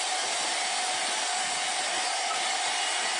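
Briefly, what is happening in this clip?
Steady, even hiss of steam from the 1867 Festiniog Railway tank locomotive Welsh Pony, with no wheel clicks or beats.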